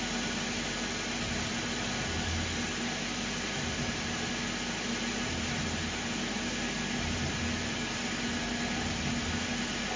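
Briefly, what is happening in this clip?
Flood coolant spraying from a CNC mill over the workpiece as it drills.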